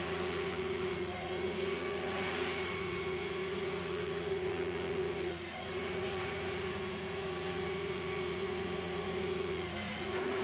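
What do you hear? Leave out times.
Align T-REX 500 electric RC helicopter's motor and rotor blades running with a steady whine.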